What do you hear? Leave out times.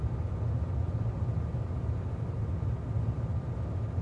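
A steady low rumble with no distinct events, even throughout.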